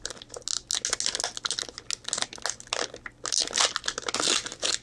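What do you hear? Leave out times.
Foil wrapper of a football trading-card pack crinkling and tearing as it is opened by hand.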